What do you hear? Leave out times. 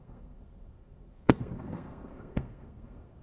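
Aerial firework shells going off.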